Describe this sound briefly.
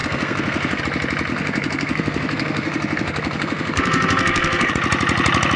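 Kubota RD65 single-cylinder diesel engine of a hand tractor running steadily under load while tilling a flooded rice paddy, with a fast, even chugging beat.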